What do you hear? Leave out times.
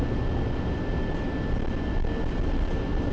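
Transit bus engine running, heard from inside the passenger cabin: a loud, steady low rumble with a thin, steady whine above it.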